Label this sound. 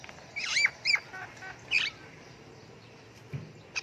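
myna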